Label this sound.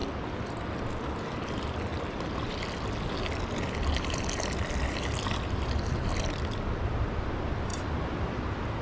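pouring milk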